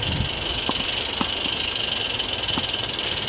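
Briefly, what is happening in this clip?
Live-steam SM32 narrow-gauge model locomotive hissing steadily as it works slowly through deep snow with a plough on its front. A few single sharp clicks come through.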